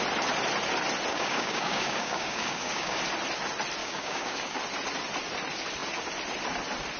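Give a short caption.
Rain falling steadily on the garden, lawn and tiled porch as an even hiss of drops.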